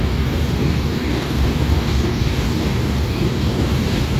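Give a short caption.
Freight train cars rolling past.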